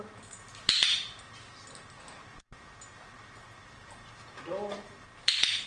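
A hand-held dog-training clicker clicks twice, sharply, about half a second in and again near the end. Each click marks the moment the dog touches the target post-it note with her nose, and is closely preceded by a short spoken cue.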